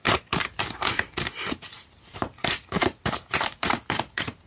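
Tarot cards being shuffled by hand: a run of short, irregular card slaps and snaps, several a second.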